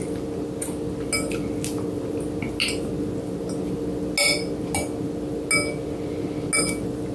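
A metal fork clinks faintly against a glass mixing bowl while twirling and scooping fettuccine, a handful of light separate clicks, the clearest about four seconds in.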